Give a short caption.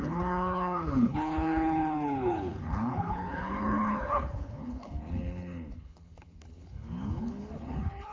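Santa Gertrudis-cross calves bawling, one call after another.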